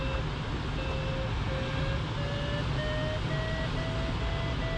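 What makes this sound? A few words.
variometer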